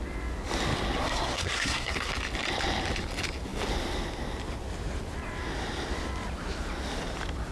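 Rustling undergrowth and handling noises as an angler moves in dense brush with a rod and centre-pin reel: irregular crackles and scuffs, busiest in the first half, over a low steady rumble.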